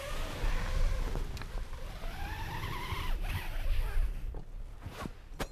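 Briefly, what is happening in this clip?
Climbing rope running through a descender as a climber rappels down from a tree, giving a whine that rises and falls with the speed of descent, over a low wind rumble.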